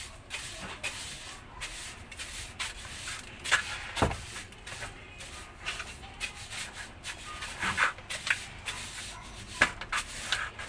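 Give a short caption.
Stiff-bristled plastic broom sweeping a hard floor in a run of short, irregular brushing strokes, with a few sharper knocks among them.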